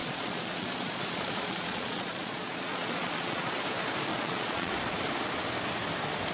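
Shallow rocky stream rushing over stones: a steady, even roar of flowing water.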